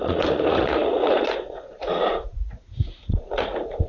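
Wader plastic toy dump truck pushed across a hard floor: its wheels rumble and rattle for about a second and a half, then again briefly, followed by a few sharp knocks, the loudest about three seconds in.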